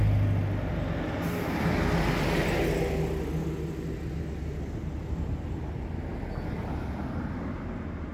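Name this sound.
train and traffic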